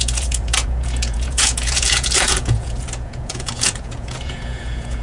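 Foil wrapper of a trading card pack crinkling and tearing as it is ripped open by hand: a run of irregular sharp crackles, the densest about one and a half to two and a half seconds in, over a steady low hum.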